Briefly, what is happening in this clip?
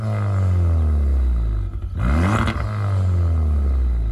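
Honda Civic Type R FK8's turbocharged 2.0-litre four-cylinder revving through an ARMYTRIX cat-back exhaust with a decatted downpipe, exhaust valves open. It idles.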